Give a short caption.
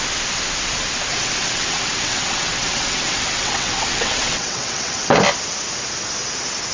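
Steady hiss of rain falling on the tent, with a couple of sharp knocks from gear being handled.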